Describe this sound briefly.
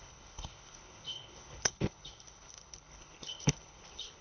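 Crochet handling noise: a hook working single crochet stitches in t-shirt yarn, with faint rustling and many small, irregular clicks and ticks.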